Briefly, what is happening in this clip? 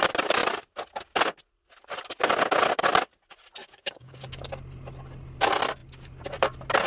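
A hammer beating dents out of a steel pickup tailgate panel, rapid runs of sharp metal blows broken by short pauses.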